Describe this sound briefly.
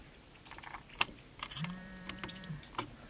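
Sharp clicks and light handling noise from a handheld camcorder.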